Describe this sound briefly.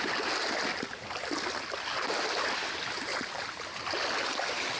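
Sea waves washing onto a rocky shore.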